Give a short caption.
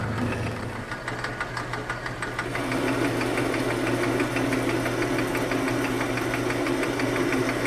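Logan metal lathe running under power with the four-jaw chuck turning, a single-point tool cutting an internal 10 TPI thread in the bore of a chuck adapter. A steady motor and drive hum.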